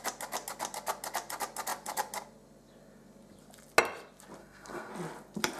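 Metal squeeze-handle flour sifter clicking rapidly and evenly, about eight or nine clicks a second, while sifting flour; the clicking stops about two and a half seconds in. A sharp knock follows about four seconds in as the sifter is set down on a plate, then a spoon scraping and stirring in a glass bowl.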